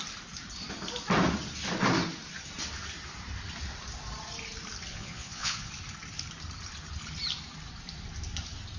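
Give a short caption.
Water trickling and dripping.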